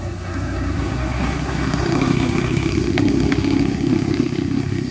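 A motor engine running steadily, growing louder through the middle and easing off near the end, with a couple of sharp clicks about three seconds in.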